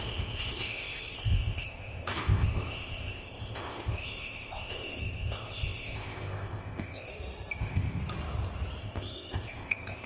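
Badminton play: sharp smacks of rackets striking the shuttlecock, spaced about a second or two apart, with short high squeaks of court shoes on the floor, over a low hall rumble and background voices.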